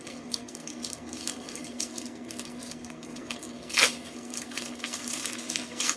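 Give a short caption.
Plastic courier pouch crinkling and tearing as it is pulled open by hand.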